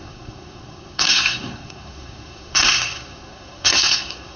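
Three sharp cracks, about one to one and a half seconds apart: shots from an SMK Victory PP700W pre-charged pneumatic air pistol, the pellets knocking bottle caps off a wooden board.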